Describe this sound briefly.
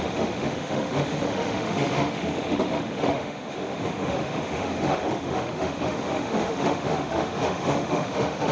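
Heavy construction machinery running steadily: an engine drone under a dense, rapid clatter that keeps on without a break.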